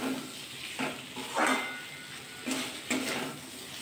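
Metal spatula scraping and stirring chickpeas through a thick spice masala in a metal kadai, in about five strokes with the loudest about one and a half seconds in. A soft sizzle of frying runs underneath as the masala is sautéed.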